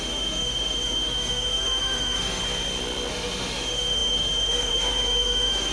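Improvised noise-rock drone: a loud, dense, steady wall of noise with a fast low buzzing pulse underneath and a thin, steady high whine on top.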